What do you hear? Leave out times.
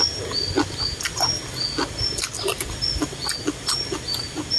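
Close-up chewing of crunchy vegetable salad, with many sharp wet mouth clicks and smacks.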